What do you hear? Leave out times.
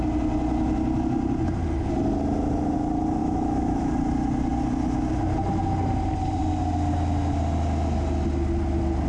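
Honda NC750X motorcycle's parallel-twin engine running while the bike is ridden.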